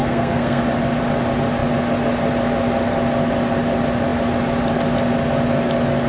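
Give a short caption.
Steady background hum and hiss of a running fan or appliance, with a constant low tone and fainter higher tones, unchanging throughout.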